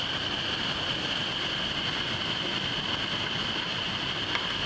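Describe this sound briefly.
Whitewater rushing steadily over a waterfall and boulder rapids, a constant loud noise of churning water.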